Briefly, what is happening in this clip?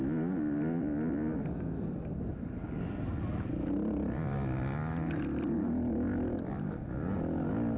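Motocross bike engine ridden hard on the track, revving up and falling back again and again as the throttle opens and closes.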